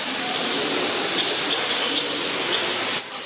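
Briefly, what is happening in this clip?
Steady rushing hiss of falling water, with short high bird chirps now and then.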